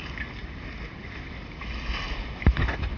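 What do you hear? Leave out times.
Wind buffeting the microphone and water rushing past the hull of a century-old schooner sailing hard.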